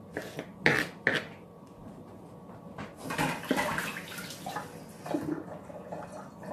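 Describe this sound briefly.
Knife strokes on a plastic cutting board while dicing tomatoes.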